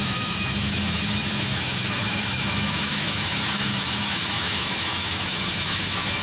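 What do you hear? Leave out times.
Workshop machinery noise.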